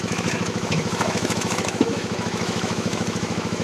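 A small engine running steadily with a fast, even throb, with splashes from fish thrashing in a crowded net.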